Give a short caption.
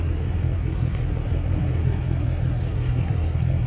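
Loud inline-four engine of a Yamaha Fazer motorcycle with a straight-through exhaust, running at low, steady revs as the bike rolls slowly in traffic.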